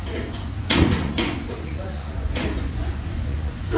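Two short knocks about a second in, and a breath a little later, from a lifter working through a loaded barbell back squat set, over a steady low hum.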